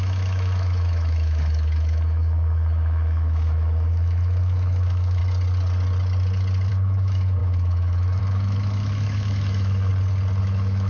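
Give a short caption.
A heavy truck's engine running steadily with a deep hum.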